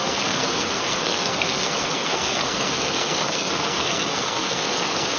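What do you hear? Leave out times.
Heavy rain falling steadily: a dense, even hiss of rainfall with many small drop ticks through it.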